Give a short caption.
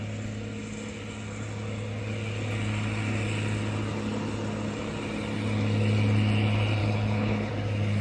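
The engine of a large marina boat-handling forklift running: a low rumble with a steady hum.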